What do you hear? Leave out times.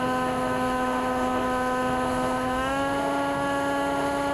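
Single brushless motor (NTM 28-26) spinning an 8x6 propeller, heard from a camera on board the FPV aircraft in flight, over a steady rush of air.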